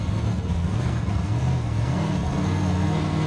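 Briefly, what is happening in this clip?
Monster truck engine heard from inside the cab.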